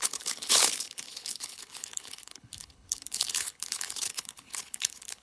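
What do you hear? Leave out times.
A foil trading-card pack wrapper being torn open and crinkled by hand: dense crackling.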